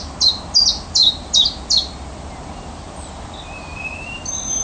Middle Farm, Firle, East Sussex, UK - After The Picnic
After enjoying a picnic with friends in field just behind middle farm, we lay out on the grass in the late spring sunshine trying to distinguish bird calls.
Lewes, East Sussex, UK